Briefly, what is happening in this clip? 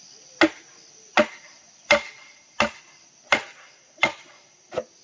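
Machete chopping and splitting bamboo.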